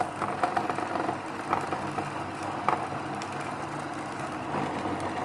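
Food processor switched on and running, its blade grinding a sticky mixture of walnuts, sunflower seeds, coconut, cacao and dates: a steady motor sound with a rattly, grainy texture and a few small clicks. This is the last short blend to take the mix finer.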